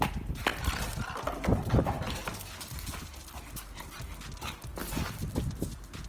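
A pug scampering about on concrete, its claws clicking and tapping, with short dog noises, the busiest about a half to one and a half seconds in.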